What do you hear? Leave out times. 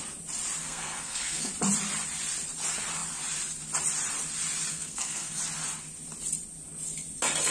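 Hands scooping, squeezing and crumbling dry sandy powder in a metal bowl, a gritty rustling and hissing as the grains pour and scrape against the metal.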